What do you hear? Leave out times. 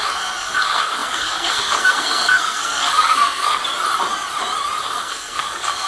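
Several electric Traxxas Slash 1/10-scale short-course trucks racing together, their motors whining in pitches that rise and fall as the drivers work the throttle.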